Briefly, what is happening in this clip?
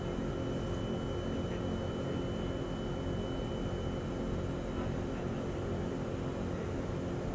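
Steady hum inside a stationary MRT train car with its doors open at a platform: air conditioning and onboard equipment running, with a thin high tone over the noise.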